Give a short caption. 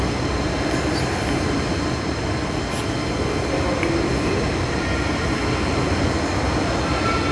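Steady low rumbling background noise of an indoor shopping mall.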